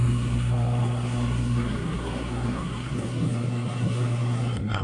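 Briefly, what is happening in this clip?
Working model of a ship's triple-expansion steam engine running in its display case, its propeller spinning, making a steady mechanical hum.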